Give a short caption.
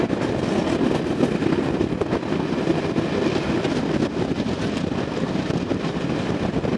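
Passenger train hauled by a BR Standard 2-6-4T steam tank locomotive, heard from an open carriage window: a steady running rumble of the coaches on the rails.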